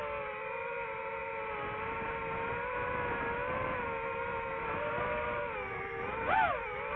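DJI FPV drone's electric motors and propellers whining steadily. The pitch wavers with the throttle and jumps sharply up and back down about six and a half seconds in.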